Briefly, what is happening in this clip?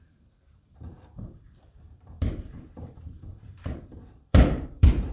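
Hand tool, most likely a hammer, striking wooden roof boards overhead.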